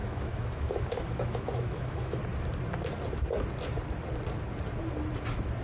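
A flat metal blade prying a soft foam Vibram Morflex sole off a leather boot's welt, giving faint scattered ticks and short crackles as the glued foam is peeled away. The louder crackles come a little after half a second in and again around two and a half to three seconds in.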